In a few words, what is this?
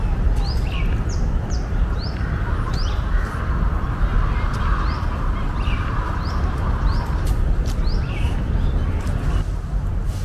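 bird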